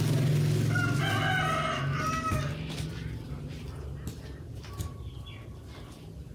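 A rooster crowing once, a single long call of about two seconds starting about a second in and falling in pitch at its end. A low steady hum sounds under the first second or so.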